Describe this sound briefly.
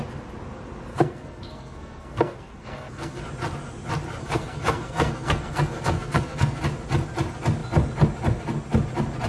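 Kitchen knife chopping peeled garlic cloves on a wooden cutting board.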